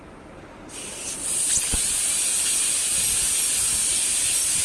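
Air-turbine high-speed dental handpiece with water spray starting about a second in, with a quick rising whine, then running steadily with a loud high hiss. It is driving a flame-shaped diamond bur to reduce the palatal surface of an incisor.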